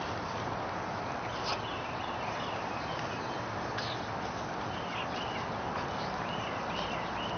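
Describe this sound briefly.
Outdoor ambience.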